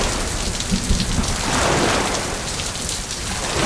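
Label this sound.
leather stylus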